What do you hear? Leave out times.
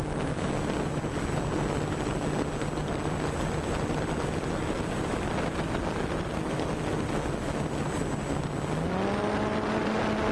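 Electric motor and spinning propeller of a HobbyZone Radian RC glider, heard close up from onboard, with a steady whine over wind rushing past the microphone.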